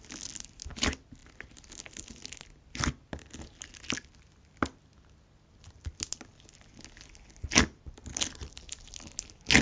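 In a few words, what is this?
slime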